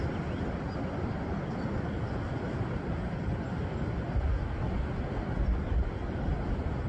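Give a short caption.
Steady wash of sea surf breaking on rocks along the shore.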